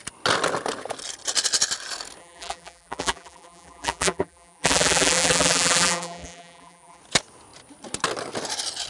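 Full-auto .22 LR fire from a CMMG AR upper through a KGM Swarm titanium suppressor: a rapid burst lasting about a second, midway. Scattered single sharp cracks come before and after it.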